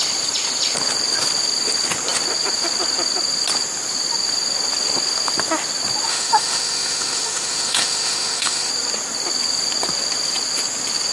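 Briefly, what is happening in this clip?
Steady high-pitched insect chorus in the field, with a few sharp clicks and snaps as jicama roots are cut and handled.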